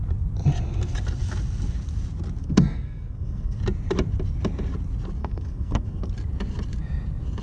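Scattered light clicks and taps of a composite rear fascia extension being handled and pressed into place against a C7 Corvette's rear bumper, the sharpest about three seconds in and a few more over the next several seconds, over a steady low rumble.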